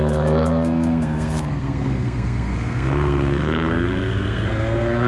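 A car engine revving hard, its pitch climbing and falling twice.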